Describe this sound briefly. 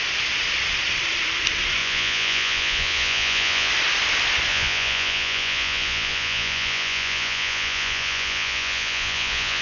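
Steady rushing hiss of breaking ocean surf.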